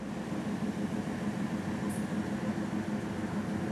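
Diesel shunting locomotive's engine running as it approaches, a steady low drone that comes up just after the start.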